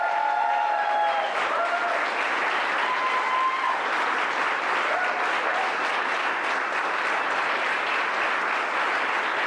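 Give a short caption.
Crowd applauding steadily after a rally speech line.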